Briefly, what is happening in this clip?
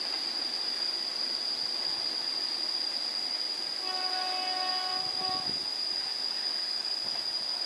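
Passenger train running away around a curve.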